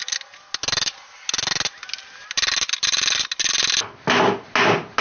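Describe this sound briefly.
Claw hammer driving nails into pallet-wood boards.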